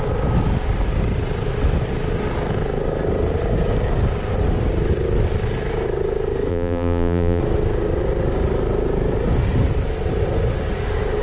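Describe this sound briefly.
EC645 military helicopter hovering overhead: steady rotor and turbine noise while it winches a stretcher up on its rescue hoist.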